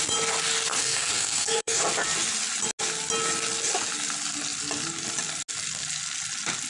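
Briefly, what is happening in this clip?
Chopped tomatoes and onions sizzling in hot oil in a kadhai while a metal spatula stirs and scrapes them around the pan, with many small clicks of the spatula against the metal.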